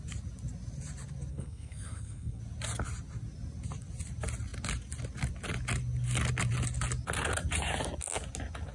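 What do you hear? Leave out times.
Scissors cutting around paper journaling stickers.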